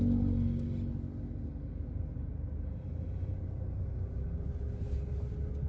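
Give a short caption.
Car running, heard from inside the cabin: a steady low rumble.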